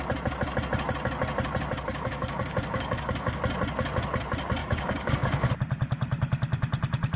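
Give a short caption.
Lanz Bulldog D7506's single-cylinder two-stroke hot-bulb engine running with a fast, even beat.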